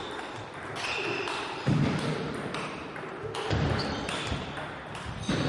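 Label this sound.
table tennis ball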